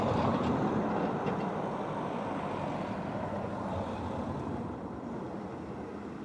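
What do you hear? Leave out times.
A passing road vehicle.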